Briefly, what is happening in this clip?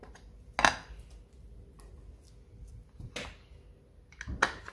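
Handling of craft supplies on a cutting mat.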